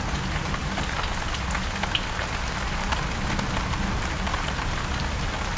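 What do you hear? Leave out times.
Steady rain pattering on several kinds of surfaces during a thunderstorm, with dense fine drop ticks and a steady low rumble underneath.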